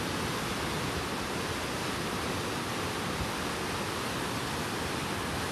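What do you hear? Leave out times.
Whitewater of a river standing wave rushing steadily: an even, unbroken hiss of churning water.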